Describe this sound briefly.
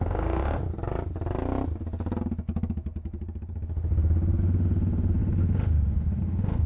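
Motorcycle engine running steadily at low revs close up, the bike creeping along a rough dirt trail.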